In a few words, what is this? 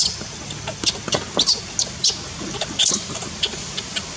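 baby monkey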